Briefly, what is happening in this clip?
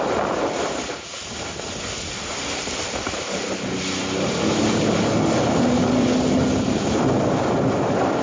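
Sea-Doo Spark jet ski's three-cylinder engine revving up and down as it carves turns, its pitch rising and falling.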